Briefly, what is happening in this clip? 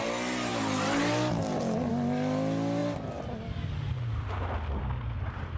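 Audi quattro rally cars' turbocharged five-cylinder engines at full throttle, revving up and dropping back through the gears again and again.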